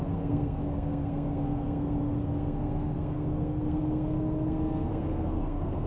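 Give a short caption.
Peterbilt 337 medium-duty tow truck's diesel engine and road noise heard inside the cab while driving at a steady pace.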